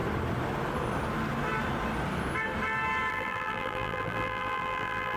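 A vehicle horn held in one long, steady blast from about halfway through, over the low rumble of cars idling in a toll-plaza queue.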